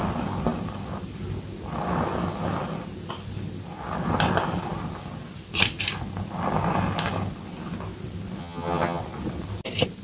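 Hands squeezing and kneading a bowl of crumbled, powdery blue gym chalk reform: soft crunching swells about every two seconds, each press sending the powder crumbling. A few sharp crackles come out from the crunching, one about halfway and the loudest near the end.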